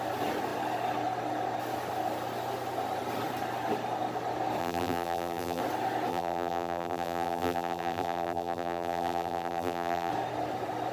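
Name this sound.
carpet cleaning machine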